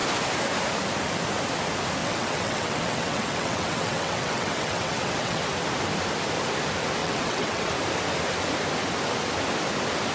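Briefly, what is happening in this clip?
Mountain stream rushing over rocks and small cascades.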